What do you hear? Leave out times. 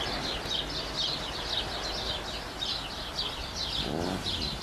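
Road vehicles, cars and a motorcycle, passing one after another, their engine pitch rising and falling as they go by.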